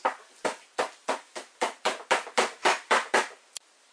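A quick run of sharp hand slaps, about five a second, stopping about three and a half seconds in.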